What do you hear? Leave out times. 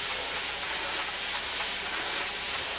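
Pressure washer spray hissing steadily against a masonry building wall, over the steady hum of a running engine.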